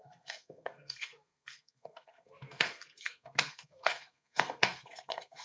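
Small cardboard card box handled and opened by hand: an irregular run of rustles, scrapes and crinkles, busier and louder in the second half.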